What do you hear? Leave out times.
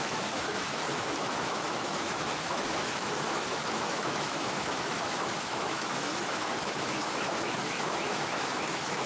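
Steady rain falling on a surface: a dense, even hiss of many small drops.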